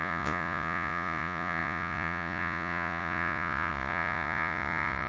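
Compressor ice cream maker running in ice-cream mode, just started. Its paddle churns the mulberry syrup while the cooling unit chills the bowl, making a steady hum with a whir over it.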